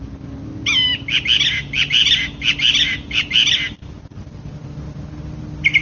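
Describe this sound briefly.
A songbird singing before dawn.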